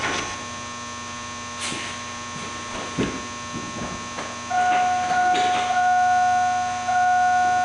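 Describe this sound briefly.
Steady electrical mains hum with scattered clicks and knocks.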